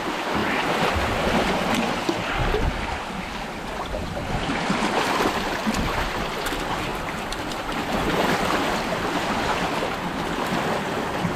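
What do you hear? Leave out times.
Sea water washing and lapping against shoreline rocks, with wind blowing across the microphone.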